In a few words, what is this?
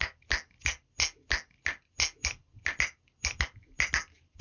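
finger snap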